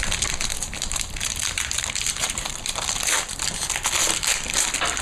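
Yu-Gi-Oh booster pack wrappers crinkling and tearing as packs are ripped open and handled, a run of irregular sharp crackles.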